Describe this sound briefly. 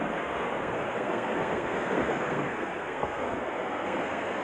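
Steady rushing of sea surf, mixed with wind, with no distinct strokes or pitched sounds.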